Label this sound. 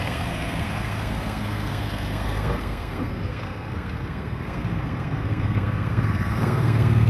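fire engine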